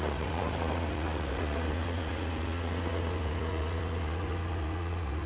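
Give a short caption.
Caterpillar 216 skid steer's diesel engine running steadily close by.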